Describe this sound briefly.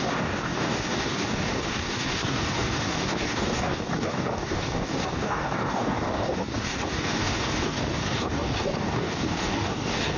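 Two tandem-rotor CH-47 Chinook helicopters flying low overhead, giving a loud, steady rotor and twin-turbine engine noise with a faint high whine over it.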